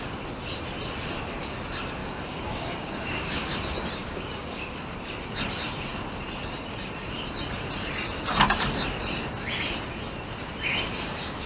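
Small songbirds chirping faintly on and off. A brief burst of sharp clicks comes about three-quarters of the way in.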